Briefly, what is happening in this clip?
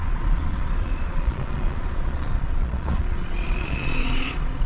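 Steady low rumble of a car driving through city traffic.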